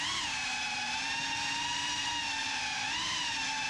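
GEPRC CineLog35 cinewhoop FPV drone's brushless motors and ducted propellers whining steadily in flight. The pitch rises and dips briefly just after the start and again about three seconds in as the throttle changes.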